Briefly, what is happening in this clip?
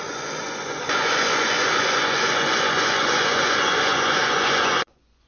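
Gas torch flame hissing steadily as it heats a pure gold tube bangle on a soldering block.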